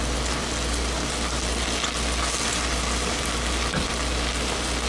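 Half-set beaten eggs sizzling gently in melted margarine in a rectangular egg-roll pan over a low gas flame, while a silicone spatula stirs them; a light knock about four seconds in.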